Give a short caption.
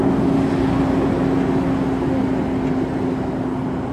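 Road traffic: a heavy motor vehicle's engine and tyres grow louder.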